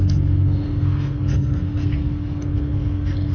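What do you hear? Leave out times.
Kitchen knife cutting the skin and eyes off a fresh pineapple: repeated short, crisp slicing strokes through the rind.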